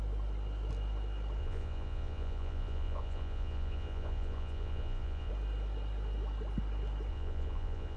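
Aquarium equipment running: a steady low hum with faint water trickling and bubbling, and a few faint ticks.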